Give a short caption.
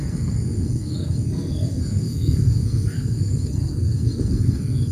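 Outdoor ambience: a low, steady rumble with a few faint high chirps over it.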